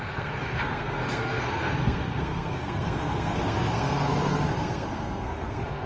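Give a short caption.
Diesel trucks and cars passing through a road intersection.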